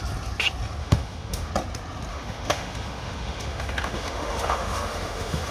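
Skateboards rolling on concrete ramps, with scattered sharp clacks and knocks of boards and wheels striking the concrete over a low rumble.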